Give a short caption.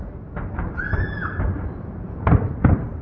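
Fireworks going off: a run of sharp bangs, about five or six.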